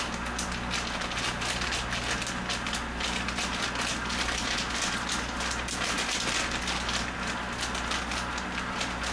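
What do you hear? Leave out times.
Plastic meal-kit packaging of buckwheat noodles crinkling and rustling in the hands as the noodles are worked loose inside the pack, a continuous dense crackle. A steady low hum lies underneath.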